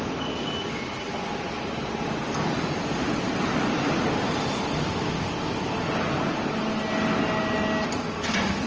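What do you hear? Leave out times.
Hydraulic steel-chip briquetting press running: steady mechanical noise of the machine and its hydraulic power unit, with a few sharp clanks.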